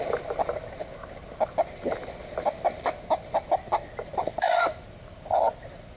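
Red junglefowl rooster clucking in short, irregular calls, then giving two louder squawks near the end as it is grabbed by hand.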